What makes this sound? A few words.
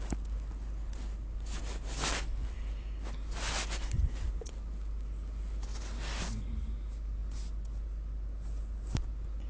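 rustling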